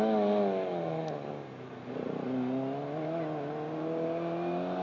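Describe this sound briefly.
Race car engine revving hard through a cone slalom, its pitch climbing and dropping sharply with quick throttle lifts and gear changes.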